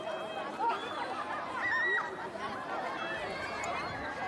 Cour, collège de Saint-Estève, Pyrénées-Orientales, France - Récréation, ambiance 1
Preneuse de son : Justine